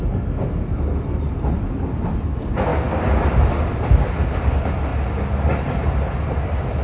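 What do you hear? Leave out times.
Passenger train running, heard from inside the carriage: a steady rumble of wheels on the track.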